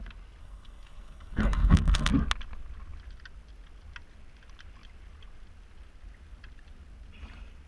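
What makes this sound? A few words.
water splashing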